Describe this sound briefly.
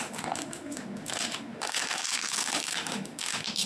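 Plastic lollipop wrappers crinkling in irregular bursts as they are handled, snipped open with scissors and peeled off the candy.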